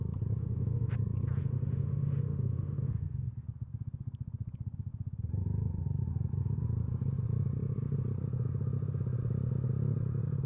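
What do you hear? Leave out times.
Motorcycle engine running with road and wind noise, picked up by an action camera's built-in microphone while riding.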